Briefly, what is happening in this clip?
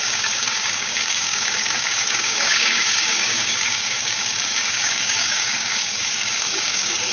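Minced-mutton kababs frying in hot oil in a pan.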